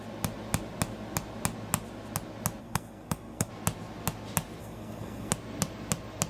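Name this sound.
mallet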